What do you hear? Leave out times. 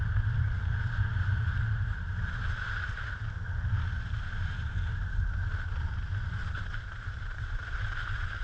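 Wind rumbling on the microphone during a ski descent, with a steady hiss of skis running over snow that swells and eases from time to time.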